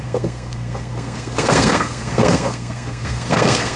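A few soft knocks and rustles of small objects being handled and set down, over a faint steady low hum.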